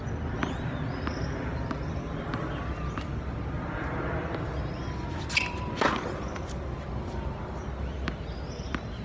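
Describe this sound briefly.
Tennis racket striking the ball on serves.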